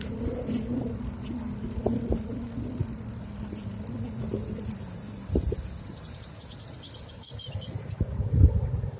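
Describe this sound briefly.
Bicycle rolling along with low road and tyre noise.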